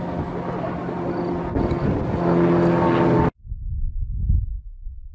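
Helicopter engine and rotor running steadily overhead, a drone mixed with wind noise that cuts off abruptly a little under three and a half seconds in. Low, gusty wind buffeting the microphone follows.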